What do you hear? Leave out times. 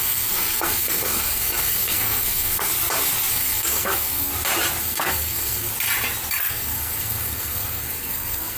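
Spiced vegetables sizzling in oil in a metal kadhai while a metal spatula stirs them.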